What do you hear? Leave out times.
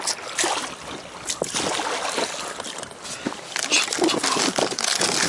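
Lake water splashing and lapping against the hull of an inflatable packraft, with wind buffeting the microphone.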